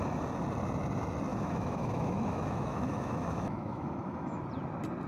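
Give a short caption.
Steady loud roar of a camping stove burner heating a pot of liquid.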